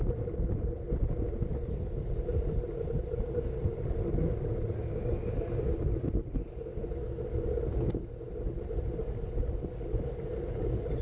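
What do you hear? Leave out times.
Wind rushing and buffeting over a bicycle-mounted action camera's microphone as a Brompton folding bike is ridden at race speed, with road and tyre noise and a steady hum underneath.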